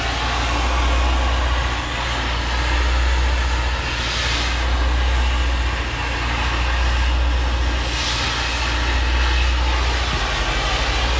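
Oxy-fuel cutting torch hissing steadily as it burns through rusted, seized shock-absorber bolts on a semi truck's rear axle. The hiss swells twice, over a steady low hum.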